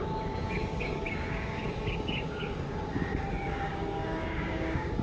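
Birds chirping in a quick run of short calls over a steady low rumble from a distant approaching electric-hauled express train, with a single sharp knock about three and a half seconds in.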